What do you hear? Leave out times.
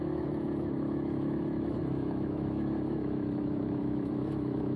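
Motorcycle engine running under way.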